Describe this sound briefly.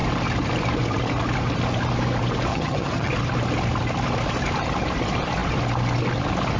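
A steady rushing noise like running water.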